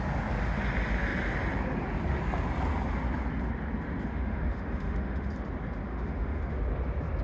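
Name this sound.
wind noise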